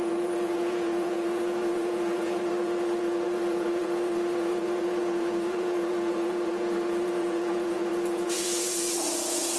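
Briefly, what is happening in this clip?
Air blow gun with a siphon bottle blasting slag abrasive at a rusty hammer head inside a blast cabinet.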